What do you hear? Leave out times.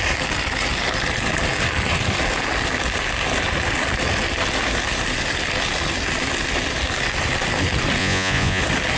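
Mountain bike tyres (a 2009 Giant Boulder SE) rolling over a gravel road: a steady crunching hiss dotted with many small ticks of loose stones.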